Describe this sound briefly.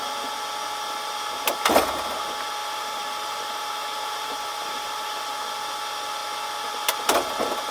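Seoul Line 5 subway train's cab sound as it pulls out of the depot. It starts as a low steady hum with scattered knocks.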